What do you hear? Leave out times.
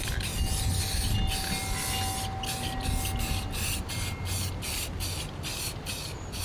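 An aerosol spray-paint can hissing in repeated bursts, stopping and starting, as paint is sprayed onto a mower deck.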